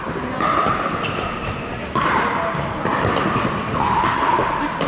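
Pickleball paddles hitting a plastic pickleball in a rally: sharp pocks roughly once a second, each ringing briefly in a large indoor hall.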